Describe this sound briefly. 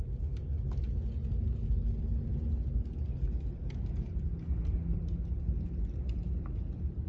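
Cardboard and paper burning in a fireplace: scattered sharp crackles and pops over a low steady rumble.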